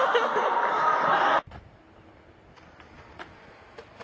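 Young people shouting and laughing in a large hall, cut off abruptly about one and a half seconds in. Then a quiet outdoor background with a few faint clicks.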